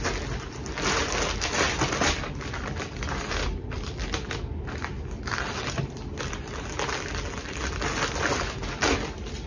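Packaging crinkling and rustling as a sold sweater is packed for shipping, with two sharp clicks, the louder about two seconds in and another near the end.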